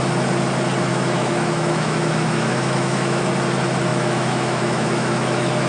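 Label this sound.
diesel train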